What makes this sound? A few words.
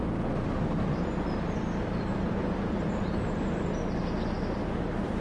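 boat engine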